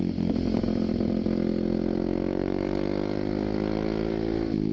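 Motorcycle engine running through a Muscov aftermarket exhaust while riding. Its note climbs steadily in pitch as the bike accelerates, then drops suddenly near the end.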